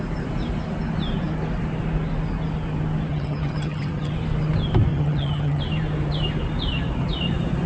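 A bird calling a run of short notes, each sliding downward, about two a second, the later ones pitched lower, over a steady low hum. A single sharp knock comes about four and a half seconds in.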